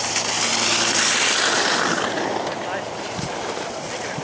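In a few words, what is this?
skis on snow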